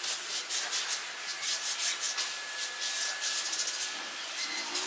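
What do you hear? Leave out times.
A cloth rubbing a finish onto a carved wooden sculpture: a continuous run of quick, scratchy wiping strokes.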